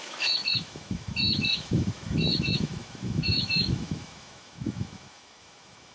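Footsteps through dry grass and brush, about one slow step a second, four steps, each with a faint high double squeak. The steps stop about four seconds in.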